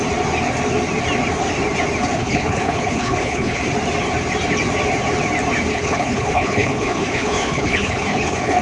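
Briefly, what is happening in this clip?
A large flock of broiler chickens in a shed, many birds clucking and chirping at once in a constant chatter, over a steady machine hum.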